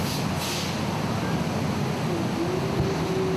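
Steady rush of water from a staged flash-flood effect, with two short hissing bursts in the first second. A steady hum joins about two and a half seconds in.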